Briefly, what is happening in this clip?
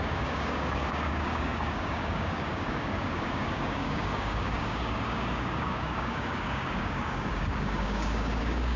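City road traffic: a steady hum of passing cars.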